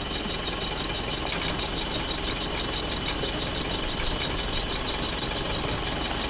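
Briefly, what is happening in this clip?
Mitsubishi L200 pickup's engine running at low speed as it crawls forward towing an off-road caravan.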